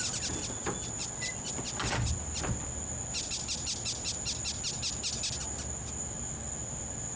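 Night insects calling: a steady high-pitched trill, with a quick run of high clicks for about two seconds around the middle and a single dull thump a little before it.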